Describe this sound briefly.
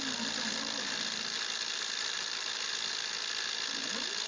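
CNC engraving machine cutting into wood. The spindle motor runs steadily with a high whine, which the owner finds too slow for the job.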